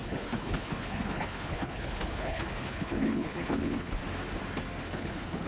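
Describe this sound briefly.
Passenger train cars rolling by close at hand, their wheels clicking over the rail joints over a steady rumble.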